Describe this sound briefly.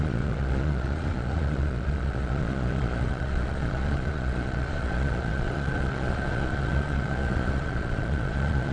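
Motorcycle cruising at a steady speed, heard from the bike itself: a constant low rumble of engine and wind with a thin steady whine running over it.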